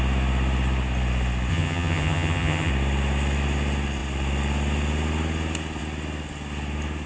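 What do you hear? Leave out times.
The diesel engine of a John Deere 440A log skidder running while the machine works, its note rising and falling with the throttle and dropping briefly a few times.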